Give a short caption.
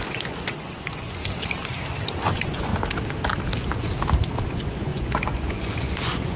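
Cats eating: faint crunching of dry kibble and lapping at soft wet food, a run of small clicks throughout.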